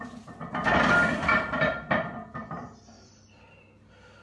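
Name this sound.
barbell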